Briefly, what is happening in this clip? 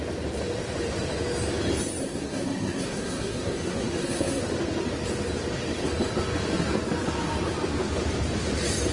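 A CSX freight train's tank cars and covered hoppers rolling past: a steady rumble with wheel clatter on the rails, and a few brief high squeals from the wheels.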